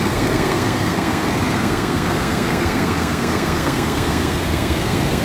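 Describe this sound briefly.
Steady rush of water from Glen Ellis Falls and its stream, an even hiss with a few faint ticks scattered through it.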